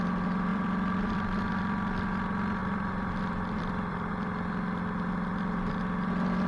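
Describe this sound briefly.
Motorcycle engine running while riding, heard from on board the bike, its note rising and falling gently with the throttle over a rush of air noise.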